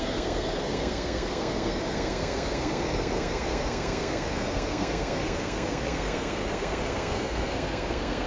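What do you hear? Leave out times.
Waterfall running: a steady rush of falling water.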